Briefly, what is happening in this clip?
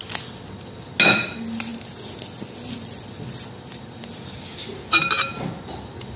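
Sharp metal clicks and clacks from a garlic press being worked over a glass bowl.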